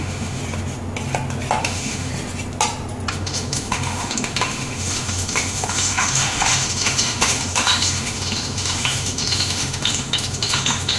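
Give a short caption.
A metal spoon clicking and scraping as it digs solid ghee out of a steel container and drops it into a hot metal pan, over a steady low hum.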